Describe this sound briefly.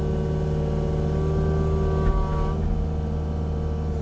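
Heavy land-clearing machine's engine running steadily under load.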